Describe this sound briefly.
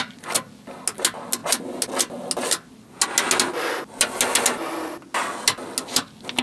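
Small magnetic balls clicking sharply as they snap onto one another, in quick runs of clicks, with a few longer stretches of softer rattling as the balls are shifted and rolled about.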